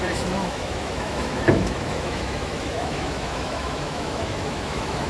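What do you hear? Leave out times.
Steady rushing noise of falling water from the conservatory's indoor waterfall, under faint voices of people nearby.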